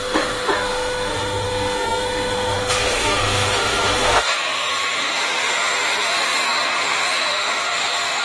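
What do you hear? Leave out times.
Corded electric hair clippers buzzing steadily as they trim short hair, with occasional light clicks.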